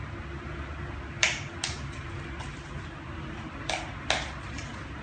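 A handful of sharp, short plastic clicks and snaps, irregularly spaced, as the battery compartment cover of a Hubsan H501S drone is worked open, over a steady low hum.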